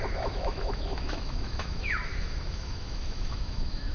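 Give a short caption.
Forest birds calling.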